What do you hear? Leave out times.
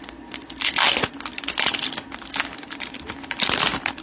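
Foil wrapper of a Pokémon trading card booster pack crinkling and tearing as it is ripped open by hand, in several short bursts.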